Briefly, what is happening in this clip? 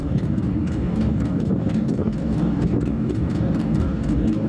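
Steady low rumble with wind-like noise and a faint constant hum, even throughout with no distinct impacts.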